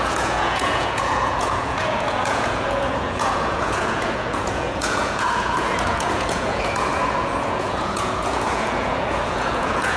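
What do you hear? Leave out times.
Pickleball paddles striking a hard plastic ball during rallies: repeated sharp pops at an irregular pace, over crowd chatter.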